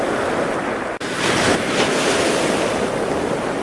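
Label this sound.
wind and surf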